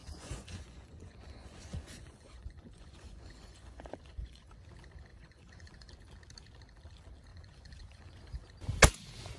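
Three shotgun shots near the end, each sharp and loud, a little under a second apart. Before them, only faint low rustling.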